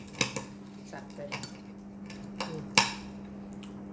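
Knife and fork clinking and scraping on a ceramic plate as crispy roast pork knuckle is cut, a few sharp clicks with the loudest about three seconds in. A steady low hum runs underneath.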